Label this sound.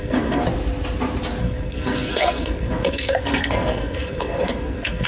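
spoon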